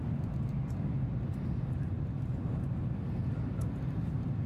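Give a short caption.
N700 series Shinkansen running at speed, heard from inside the passenger cabin: a steady low rumble of wheels and air with faint scattered ticks.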